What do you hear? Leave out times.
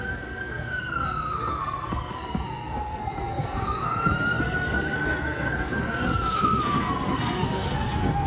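A siren wailing.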